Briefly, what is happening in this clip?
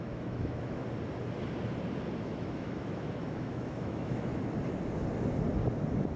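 Steady wind blowing across the microphone, mixed with the wash of surf.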